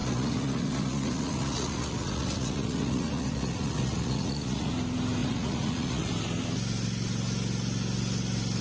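Cub Cadet riding lawn mower's engine running steadily while mowing, with the note shifting about three quarters of the way through.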